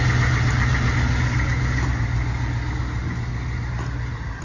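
Military-style Hummer (Humvee) engine running and pulling away, a steady low drone that fades as the truck drives off.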